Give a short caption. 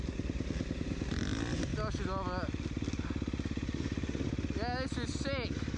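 Husqvarna enduro dirt bike engine running under throttle on a muddy track.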